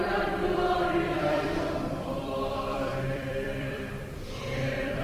small group choir chanting a morning ritual in a chapel of the catholic cloister
international soundmap : social ambiences/ listen to the people in & outdoor topographic field recordings
22 June 2009, 12:52